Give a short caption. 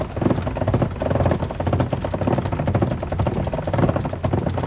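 Sailboat winch clicking rapidly as its handle is cranked, taking in the keel-canting line to cant the keel further to windward, over the rush of wind and water.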